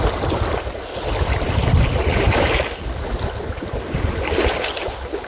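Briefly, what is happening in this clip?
Wind buffeting the microphone in gusts, with small lake waves washing onto a pebble shore now and then.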